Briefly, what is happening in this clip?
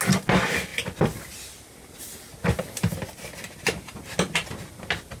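Irregular clicks, knocks and rattles of a Roland PR-100 sequencer's case being turned over, set down and handled on a wooden workbench, its top cover being worked loose.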